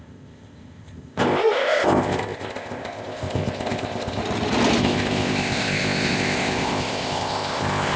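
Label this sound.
lawn tractor engine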